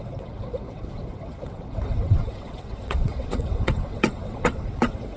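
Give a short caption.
Wood fire burning in a samovar's firebox: a low steady rush.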